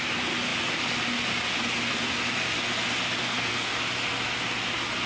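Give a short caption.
W7/E7 Shinkansen model train running on layout track: a steady whirring hiss from its motor and wheels on the rails.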